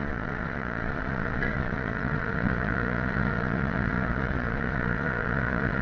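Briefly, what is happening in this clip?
Electric hub motor of a converted kick scooter whining, rising gradually in pitch and getting louder as the scooter gathers speed, over a rumble of tyre and wind noise.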